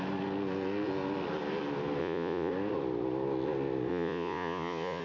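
Motocross bike engines revving, the pitch rising and falling again and again as the riders accelerate and back off.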